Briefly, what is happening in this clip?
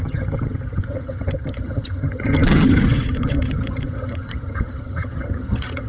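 Paper Tiger catamaran sailing fast through choppy water: a steady rush of water past the hull with wind buffeting the onboard camera's microphone, broken by irregular loud splashes as waves and spray hit the hull.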